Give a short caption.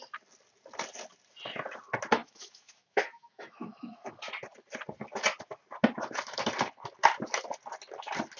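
Trading-card packs being torn open and the cards handled.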